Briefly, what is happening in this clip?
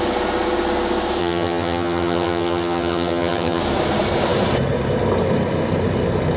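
Volvo FH16 500 log truck's 16-litre straight-six diesel running steadily on a descent, heard from the trailer together with a steady rush of tyre and gravel noise.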